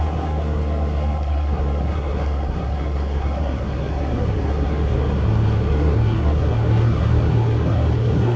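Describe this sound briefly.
Motorcycle engine and exhaust with an aftermarket Akrapovic header on the stock muffler, heard while riding: a steady, loud engine note that climbs slowly.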